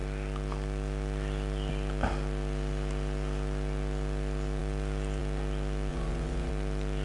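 Steady electrical mains hum in the sound system, with one light tap a little over one and a half seconds in.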